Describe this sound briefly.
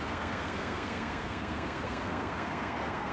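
Heavy storm surf breaking over rocks and a harbour breakwater, with storm wind: a loud, steady, unbroken wash of wave noise.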